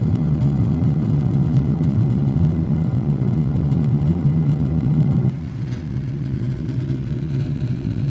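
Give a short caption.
Steady low roar of a jet airliner's cabin in flight, engine and airflow noise heard from a window seat. Its loudness shifts abruptly a few times.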